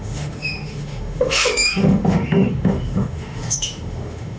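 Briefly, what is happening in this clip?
Caged small parrots giving short, sharp high chirps and squeaks, several separate calls, with some rustling in the cages in between.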